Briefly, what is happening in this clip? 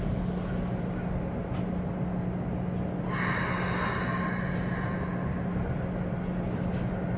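Keikyu New 1000 series electric train with a Toyo IGBT-VVVF inverter, heard from inside the car. It stands with a steady hum.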